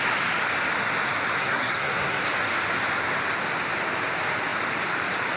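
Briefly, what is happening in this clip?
Small waterfall and stream rushing and splashing over rocks.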